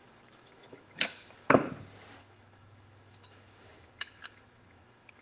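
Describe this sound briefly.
Small screws and a screwdriver clicking and clinking against a metal gearbox housing as the motor attachment screws are set in and driven. Scattered light clicks.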